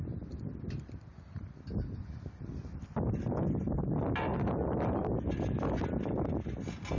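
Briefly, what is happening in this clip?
Handling noise as a replacement condenser fan motor is worked onto its wire fan guard and its leads fed through the grille: irregular rustles, scrapes and light metal clicks and knocks.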